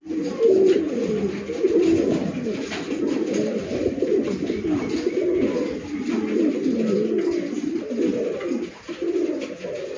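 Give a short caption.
Domestic fancy pigeons cooing.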